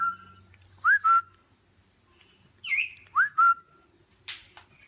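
African grey parrot whistling: a quick upward swoop that settles into a short level note, given in three bouts (the last two as quick doubles), with a higher, bending call between them.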